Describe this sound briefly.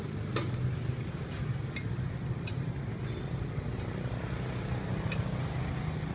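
Street-side cooking ambience: a wood fire burning under dimpled cast-iron cake pans over a steady low rumble.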